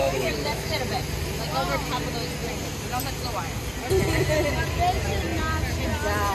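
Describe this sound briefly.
Outdoor city ambience.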